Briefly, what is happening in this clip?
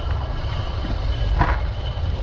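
A steady low rumble of wind on the microphone, with a faint thin whine and a few light clicks from a fishing rod and reel just after a cast.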